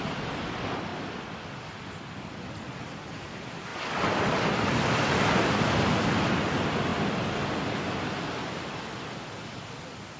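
Ocean surf: a rushing wash of noise that swells sharply about three and a half seconds in and slowly dies away.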